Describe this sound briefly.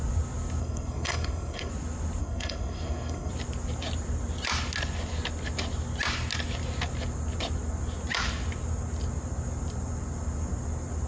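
Legacy 1000 break-barrel air rifle being fired and handled outdoors.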